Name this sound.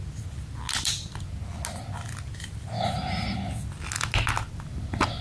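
hair trimmer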